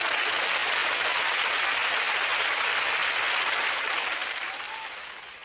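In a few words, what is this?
audience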